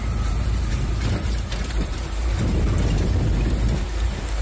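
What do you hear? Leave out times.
Jeep driving slowly along a rough dirt track: a steady low rumble of engine and tyres on gravel, with a few brief knocks and rattles.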